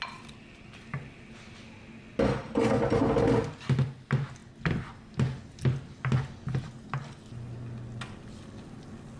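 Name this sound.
frying pan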